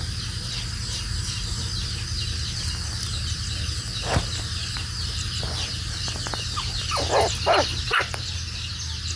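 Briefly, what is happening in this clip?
Outdoor ambience with a steady low hum and a faint, steady high-pitched drone, broken by a few short sharp clicks.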